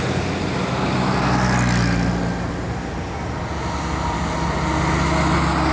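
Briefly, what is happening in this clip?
A column of WWII-era military trucks and jeeps driving past one after another. Each engine swells and fades as it goes by over a continuous low engine drone and tyre noise.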